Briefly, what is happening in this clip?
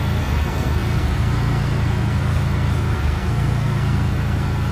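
Road and tyre noise inside the cabin of a Jaguar I-Pace electric robotaxi on the move, a steady rumble with no engine note.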